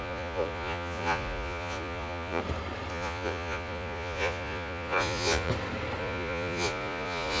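Hand chisel paring cherry wood: short scraping cuts and small clicks about once a second, with one sharp click a little past halfway. Near the end, a marking knife scrapes along a steel square.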